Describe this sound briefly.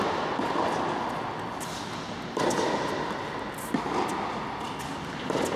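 Tennis ball struck by rackets and bouncing on a hard court during a rally, five sharp hits in all, each echoing in the large indoor hall.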